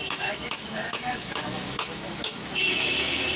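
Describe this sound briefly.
A butcher's heavy knife chopping beef on a wooden log block.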